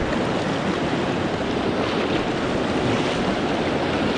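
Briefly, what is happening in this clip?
Fast river rapids rushing over rocks: a steady wash of white water.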